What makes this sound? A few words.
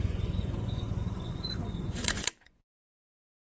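camera shutter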